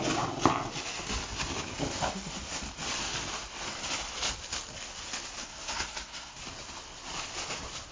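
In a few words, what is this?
wrapping paper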